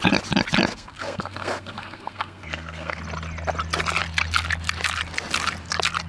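Pigs grunting close up in the first second, then snuffling and chewing feed from a pan with many short crunching clicks. A steady low hum sets in under it about two and a half seconds in.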